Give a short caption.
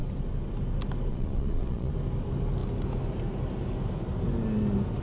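A car driving along a road: steady low engine and tyre rumble.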